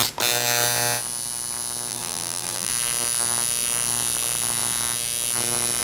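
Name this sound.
tattoo machine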